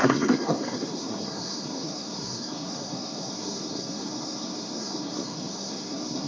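A basketball shot comes down on the backboard and rim a moment in: a short clattering burst lasting under a second, ending in a last knock. A steady high hiss runs underneath.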